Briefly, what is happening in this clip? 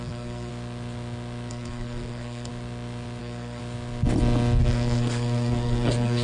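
Steady electrical mains hum from the amplifier and mixer setup.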